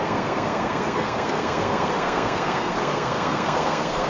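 Fast river current rushing steadily through a riffle, a constant even rush of water.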